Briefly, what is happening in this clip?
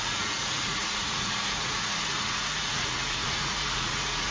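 Sawzall reciprocating saw cutting through a metal exhaust pipe, its motor running continuously at a steady pitch.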